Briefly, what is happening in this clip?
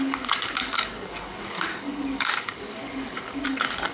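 Plastic control-unit housing and circuit boards of a Milky FJ 15 mini pasteurizer being handled and pulled apart by hand.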